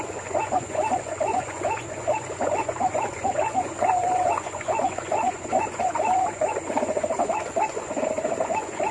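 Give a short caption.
White-breasted waterhen call as played from an MP3 lure caller.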